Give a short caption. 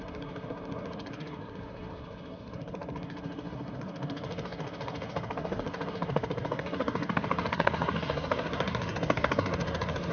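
Small two-bladed helicopter approaching and descending low over the field, its rotor and engine growing steadily louder as it comes close.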